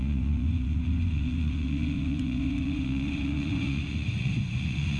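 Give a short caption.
Bass boat's outboard motor accelerating.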